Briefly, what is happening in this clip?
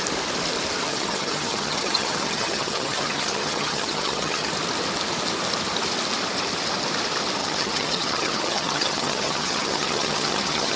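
Small forest brook rushing and splashing steadily as it tumbles in a shallow cascade over stones, roots and fallen leaves.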